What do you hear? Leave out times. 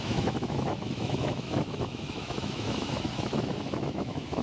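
Rough sea surf: waves crashing and foaming over rocks at the shoreline, with a continuous rushing wash. Strong wind buffets the microphone, adding a low rumble throughout.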